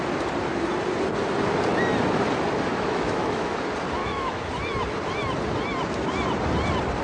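Sea surf washing on a flat beach with wind, a steady even rush. From about halfway through, a run of short, evenly spaced chirping calls about two a second sits over it.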